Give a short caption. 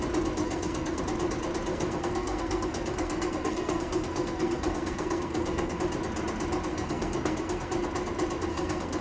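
Stopped Tosaden street tram, car 625, with its onboard machinery running: a steady mid-pitched drone with a fast, even mechanical chatter and no change throughout.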